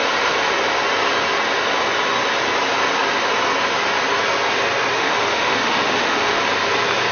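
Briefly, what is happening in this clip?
Blowtorch flame hissing steadily against the hot end of a small Stirling engine.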